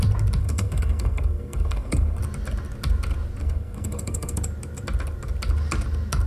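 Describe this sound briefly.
Computer keyboard being typed on: fast, irregular runs of keystroke clicks with brief pauses between words.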